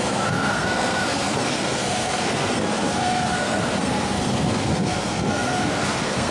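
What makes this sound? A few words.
ship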